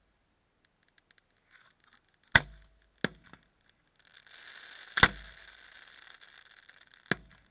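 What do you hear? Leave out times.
Aerial firework shells bursting overhead.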